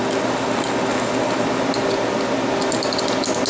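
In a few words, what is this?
latch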